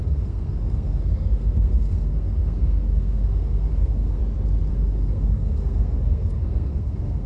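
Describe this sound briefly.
Steady low rumble of road and engine noise heard inside a car driving on a city road.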